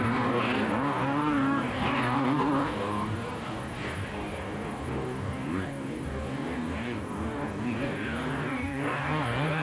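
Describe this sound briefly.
250 cc two-stroke motocross motorcycle engines racing, revving up and down in pitch.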